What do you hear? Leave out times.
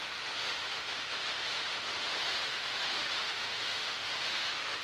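Steady hiss of wind and road noise from a vehicle on the move, with a steady low hum underneath.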